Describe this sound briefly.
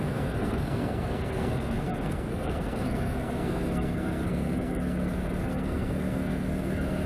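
Harley-Davidson Road King's V-twin engine running under way, with heavy wind noise on the microphone.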